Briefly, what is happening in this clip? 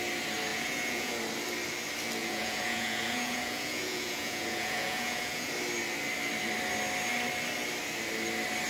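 Shark Rocket Apex stick vacuum with a self-cleaning brush-roll head running on carpet.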